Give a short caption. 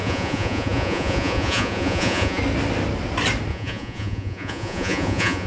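Bricklaying: a steel trowel scraping mortar and clinking against bricks, with bricks knocking as they are handled and set.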